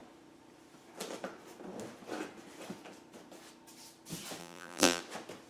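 Large cardboard TV box being slid down over its cardboard base tray: cardboard scraping and rubbing in irregular bursts, with one sharp knock about four and a half seconds in.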